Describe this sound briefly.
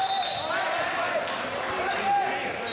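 Players' and spectators' voices in a large gymnasium during an indoor volleyball match, with the thuds of the ball being struck and bouncing on the hardwood court and a few short high-pitched squeaks.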